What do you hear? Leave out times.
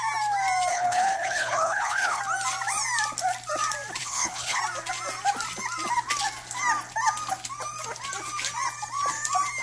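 Several young Rottweiler puppies whining and squealing at once, many high, wavering calls overlapping without a break.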